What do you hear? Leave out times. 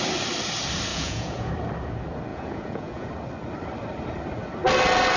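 Pakistan Railways GEU-20 diesel locomotive's air horn sounding its departure signal.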